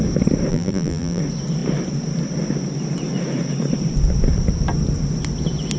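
Small clicks and rustles of hands handling a freshly caught bluegill and a spinning reel, as the fish is landed and gripped for unhooking. A steady high insect trill runs behind it.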